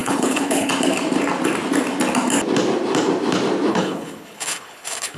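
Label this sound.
milk frother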